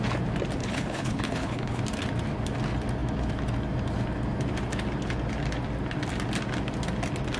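Thin clear plastic bag crinkling and rustling in irregular crackles as a paper-wrapped crepe is slid into it and handled, over a steady low hum.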